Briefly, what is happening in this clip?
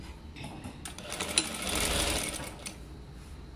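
Sewing machine stitching in short runs.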